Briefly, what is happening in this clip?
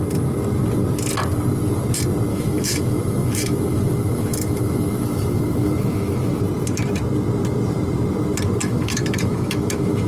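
A steady low rumble throughout.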